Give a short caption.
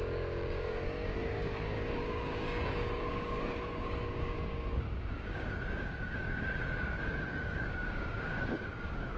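Motor scooter engine pulling away and accelerating.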